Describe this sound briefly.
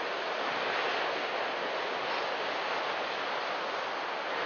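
Waist- to stomach-high beach-break waves breaking and washing up the sand.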